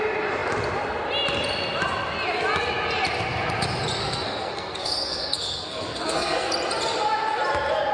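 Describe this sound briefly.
Live basketball game sounds echoing in a large gym: a basketball bouncing on a hardwood court, with players and coaches calling out throughout.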